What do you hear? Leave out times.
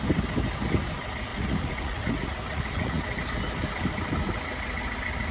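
Songbirds singing in repeated short trills over a loud, steady low rumble.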